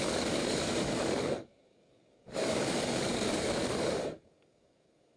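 Hot air balloon's propane burner firing in two blasts. The first stops about one and a half seconds in; the second starts about a second later and runs about two seconds.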